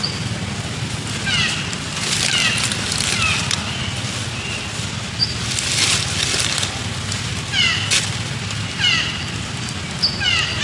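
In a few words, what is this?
monkey call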